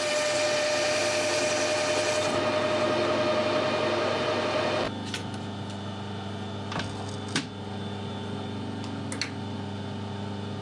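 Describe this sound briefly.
Metal lathe running and turning an aluminium pulley with a carbide-insert tool: a steady machine whine with a hiss of cutting that comes and goes in two long passes.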